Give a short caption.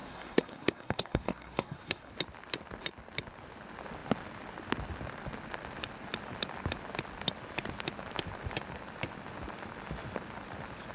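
Tent pegs being driven into waterlogged ground with a metal-headed peg hammer: runs of rapid, sharp, ringing strikes.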